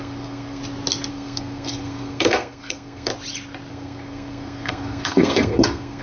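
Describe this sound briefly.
Small metallic clicks and taps of screws, shims and a screwdriver on a Rolleiflex Automat TLR camera body as it is reassembled by hand.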